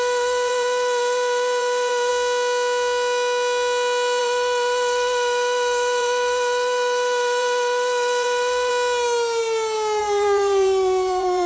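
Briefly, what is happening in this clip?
SIII outdoor warning siren sounding one loud pitched wail.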